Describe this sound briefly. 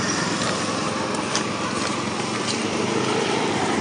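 Steady outdoor background noise with a low hum of road traffic and a few faint clicks.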